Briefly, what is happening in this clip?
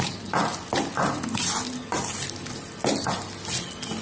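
Thick cake batter of flour, sugar, eggs and oil being stirred by hand in a stainless steel bowl.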